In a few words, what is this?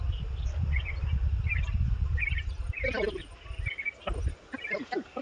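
wind, bird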